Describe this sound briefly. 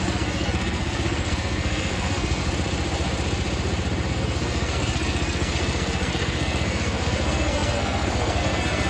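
Gasoline engine of a Woodland Mills portable bandsaw sawmill running steadily.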